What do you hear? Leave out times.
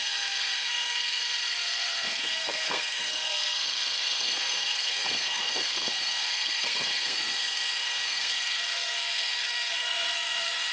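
Benchtop drill press spinning a wire wheel while a cast metal part is pressed against it to brush it clean: a steady high whine and hiss from the motor and bristles, broken by many short scraping ticks where the part meets the wheel.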